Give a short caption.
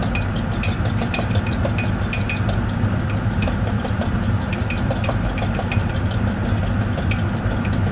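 A fork clinks rapidly against a ceramic cup as eggs are beaten, over a steady mechanical hum.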